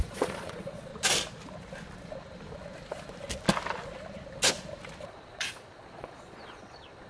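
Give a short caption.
A shovel scooping and tossing sand onto a heap.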